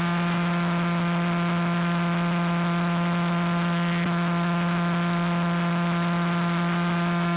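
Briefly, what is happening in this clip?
A pulsar's radio signal converted into sound: a loud, unchanging low hum with many overtones.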